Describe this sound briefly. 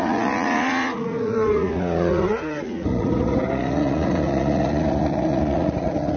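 Sport motorcycle engines idling and being revved, several at once, their pitch rising and falling again and again.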